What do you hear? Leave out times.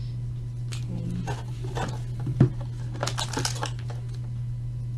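Foil trading-card pack wrappers crinkling in irregular bursts as the packs are handled, drawn out of a cardboard box and written on with a marker. A steady low hum sits underneath.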